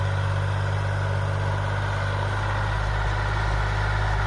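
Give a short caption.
John Deere 5103 tractor's three-cylinder diesel engine running steadily under load while pulling a rotavator through a field, getting gradually louder as the tractor comes closer.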